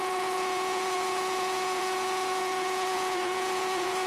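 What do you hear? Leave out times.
Propane-fuelled, all-stainless valveless pulsejet (Lady Anne Boleyn Rev.07) running with a loud, steady buzzing drone at one pitch.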